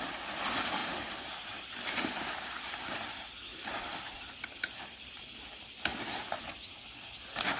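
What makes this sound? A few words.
outdoor ambience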